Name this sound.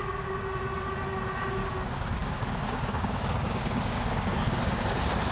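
steam train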